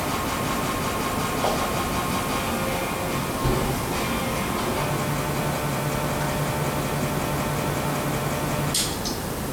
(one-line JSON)
{"title": "Köln, Maastrichter Str., backyard balcony - neue maas 14, midnight", "date": "2009-04-24", "description": "24.04.2009 00:00 night ambience: radio, kitchen noise, midnight news", "latitude": "50.94", "longitude": "6.93", "altitude": "57", "timezone": "Europe/Berlin"}